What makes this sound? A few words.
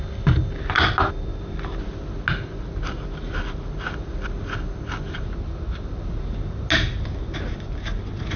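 hand tools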